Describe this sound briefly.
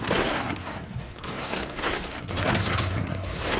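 Clear plastic greenhouse film crackling and rustling as it is pulled and handled over the frame.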